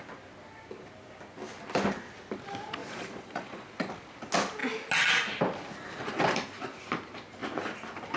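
A cardboard toy box being handled and opened: a string of knocks, scrapes and rustles as the box is shifted and its flaps pulled open, the loudest a longer scraping rustle about five seconds in.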